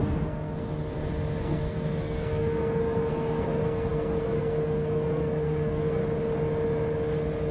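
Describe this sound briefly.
Small open skiff's outboard motor running at a steady cruising speed, a constant engine drone, with wind buffeting the microphone and water rushing along the hull.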